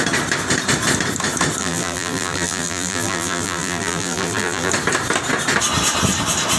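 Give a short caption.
A motor running steadily, with a fast, even rattling pulse.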